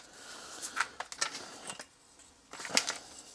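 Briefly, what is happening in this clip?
Handling noise on a workbench: plastic covering film and its paper backing crinkling, with a few sharp taps and clicks as a steel ruler is set down and shifted on it.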